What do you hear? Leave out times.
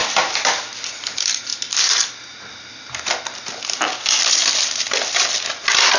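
Foil-wrapped Bowman Chrome baseball card packs crinkling and rustling as they are pulled from their hobby boxes and stacked, with irregular crackles and light taps of packs set down on the table.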